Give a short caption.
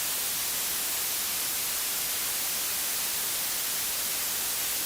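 Loud, steady hiss of static, strongest in the high frequencies and unchanging throughout, with no match sounds heard through it.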